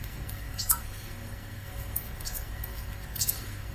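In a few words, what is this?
stylus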